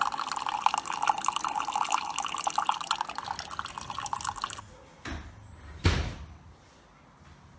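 A single-serve coffee maker dispensing coffee into a mug with a spluttering, dripping stream that stops abruptly about four and a half seconds in. Two short knocks follow less than a second apart, the second louder.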